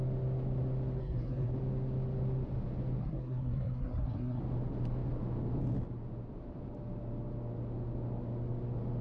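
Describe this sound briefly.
Volkswagen Golf Mk8 1.4 TSI at high motorway speed, heard inside the cabin: a steady engine and road drone with a low hum.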